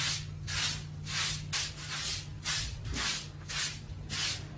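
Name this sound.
broom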